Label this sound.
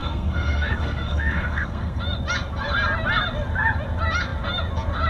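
snow goose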